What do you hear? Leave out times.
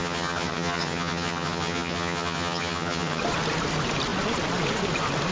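Steady rushing water that runs on without a break, with faint scattered drip-like ticks over it.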